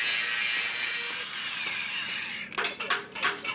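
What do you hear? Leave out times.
A run of workshop tool sounds cut together.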